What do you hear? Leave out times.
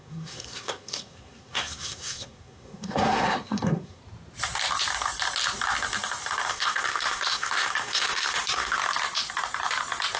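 Aerosol spray-paint can spraying.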